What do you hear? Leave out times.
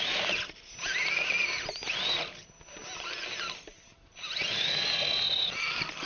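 Electric motor and drivetrain of a tracked RC crawler truck whining as it is driven.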